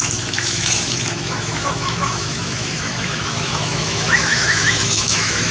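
Outdoor ambience of light crackling and rustling over a steady low hum, with a small bird chirping a quick run of four short notes about four seconds in.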